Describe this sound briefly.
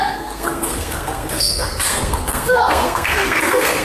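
Table tennis rally: the ball clicking repeatedly off the bats and the table.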